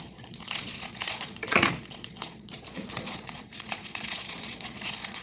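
Clear plastic wrapper crinkling and rustling as it is handled in the fingers, with a sharper crackle about one and a half seconds in.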